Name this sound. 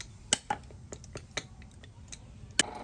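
electric motor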